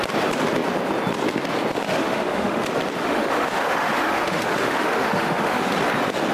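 Fireworks: a dense, continuous crackle of countless bangs and pops from many fireworks going off at once, starting suddenly just after the beginning and holding at a steady loud level.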